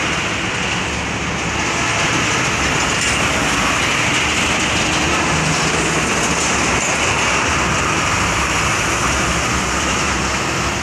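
Steady rumble of truck traffic and engines in a container yard, with two short knocks about three and seven seconds in.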